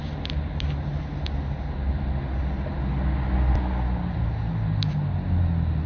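Low, steady rumble of a vehicle engine running, with a few scattered light clicks.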